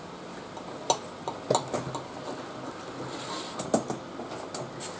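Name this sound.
cutlery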